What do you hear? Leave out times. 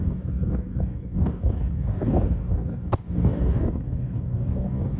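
Motorcycle engines running at road speed, with wind buffeting the microphone. Four sharp cracks are spread through it.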